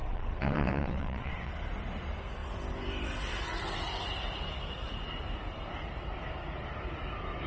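Boeing 787-10 airliner on landing approach: a steady distant jet-engine rumble, mixed with wind buffeting the microphone. A brief rush of noise comes about half a second in.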